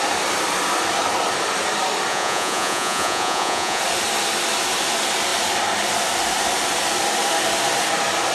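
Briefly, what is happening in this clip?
Handheld hair dryer running steadily, blowing along a round brush to dry and heat long hair: an even rushing of air with a faint steady whine from the motor.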